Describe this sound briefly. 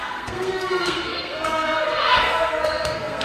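Handball game in a reverberant sports hall.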